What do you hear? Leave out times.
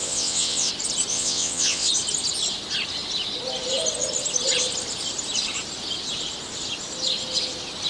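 Many birds chirping and calling together in a dense chorus of quick, high chirps, with a few lower warbling calls now and then.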